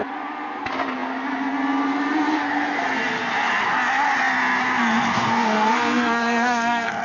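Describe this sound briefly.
Small front-wheel-drive rally cars' four-cylinder engines at high revs, pulling up through the gears with repeated rises in pitch.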